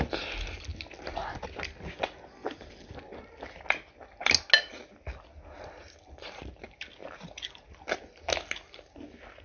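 Close-up eating sounds from people eating with their hands: repeated crunchy bites and chewing, with a run of louder crunches about halfway through.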